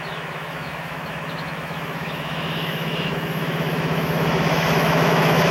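VIA Rail EMD F40PH diesel locomotive approaching with a passenger train, its engine giving a steady low drone that grows louder as the train nears, with a rising rush of wheels on rail toward the end.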